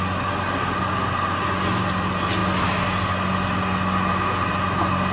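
A steady low hum with a constant hiss under it, unchanging throughout.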